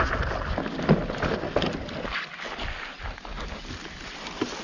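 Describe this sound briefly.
Mountain bike rolling over a rough trail, heard from an action camera on the rider: tyre noise and scattered clicks and rattles from the bike, with wind rumbling on the microphone.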